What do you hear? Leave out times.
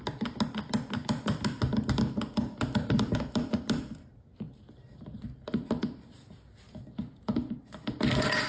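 Parts of a disassembled swash-plate AC compressor being handled on a workbench.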